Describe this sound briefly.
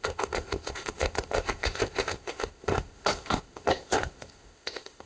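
A metal-tipped pick scratching and tapping at pressed eyeshadow powder in a plastic palette: rapid, crisp scraping clicks with a few short pauses.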